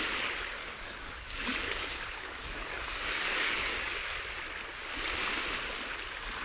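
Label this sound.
waves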